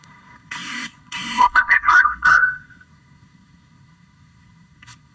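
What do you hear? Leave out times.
Automatic grenade launcher firing a short burst.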